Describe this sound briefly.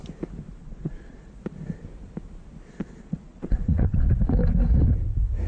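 Footsteps and shoe scuffs on bare rock during a steep climb, with dull knocks and low rumbling from the body-worn camera.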